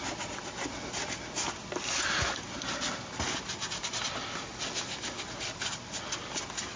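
Dry, rough leather of a baseball glove rubbed by hand where the lace passes through, a faint run of quick scuffing strokes, a little louder about one and a half seconds in.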